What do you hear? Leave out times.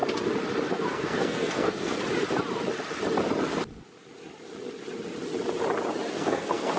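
Wind buffeting the microphone aboard a small boat under way on open water, with the rush of water beneath.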